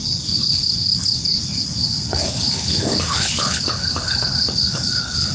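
An insect chirping in a steady, pulsing high note, about five pulses a second. A few soft clicks and knocks come in from about two and a half seconds in.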